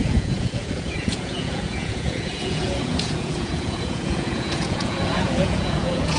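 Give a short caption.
Outdoor street ambience: a steady low rumble of road traffic with faint background voices.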